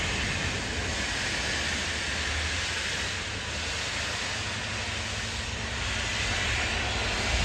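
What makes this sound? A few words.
steam locomotive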